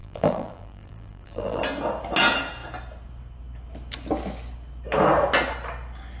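Kitchen handling noise: a lidded jar set down on the counter and utensils moved about, a handful of separate knocks and clinks, the loudest about two and a half seconds in.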